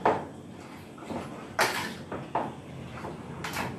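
Kitchen handling sounds: a few sharp clacks as a plastic storage container and a bowl of marinated chicken are handled on the counter. The loudest come at the very start, about one and a half seconds in and near the end.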